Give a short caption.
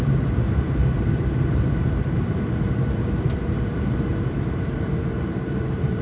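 Cabin noise over the wing of a Boeing 737-900 landing: the CFM56-7B engines' steady whine falls in pitch as power comes back.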